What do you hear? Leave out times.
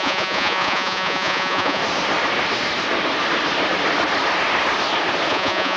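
Steam-hauled passenger train running steadily along the track, heard from a coach window as an even, unbroken noise of the moving train.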